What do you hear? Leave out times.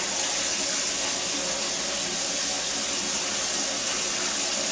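Kitchen faucet running steadily into the sink while things are rinsed under the stream, with a few light knocks and clinks.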